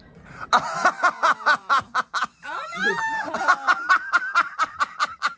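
Hard, rhythmic laughter of short, high-pitched "ha" pulses, about four or five a second, breaking out about half a second in and running on with a few rising and falling squeals.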